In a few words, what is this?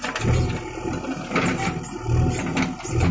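backhoe loader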